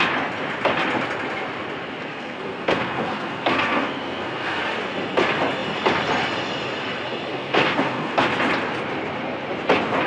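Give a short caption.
Coal train's hopper wagons rolling slowly past on the rails, with wheels clacking over rail joints and metal clinking.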